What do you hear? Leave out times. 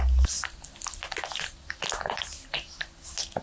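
Oiled fingers massaging the face of a mannequin head.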